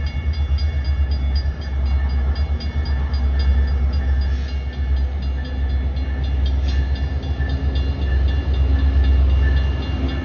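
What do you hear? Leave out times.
Metra diesel-hauled commuter train approaching and pulling into the station.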